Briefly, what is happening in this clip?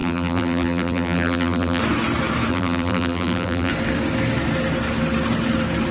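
Factory machinery running with a steady drone.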